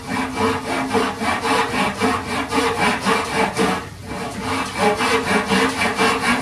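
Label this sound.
handsaw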